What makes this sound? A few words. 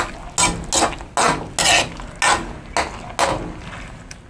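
spatula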